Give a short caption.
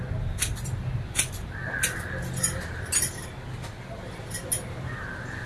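Hair-cutting scissors snipping through long hair: a scattered series of sharp, irregular snips, with a low steady hum underneath.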